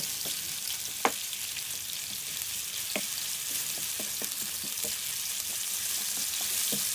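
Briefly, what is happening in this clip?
Marinated boneless chicken pieces shallow frying in a little oil in a non-stick pan over a medium flame: a steady sizzle. A spatula stirring them gives scattered light knocks against the pan.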